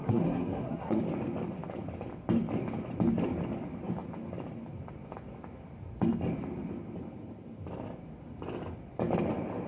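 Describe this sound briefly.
A fireworks show.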